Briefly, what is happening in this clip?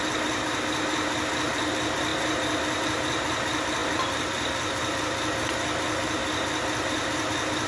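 Steady mechanical hum of running machinery.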